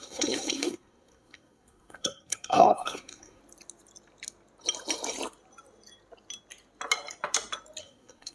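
Chicken rice porridge being eaten from a bowl with chopsticks: about four short, wet slurps, the loudest a little after two seconds in, with small clicks of chopsticks on the bowl and mouth sounds between them.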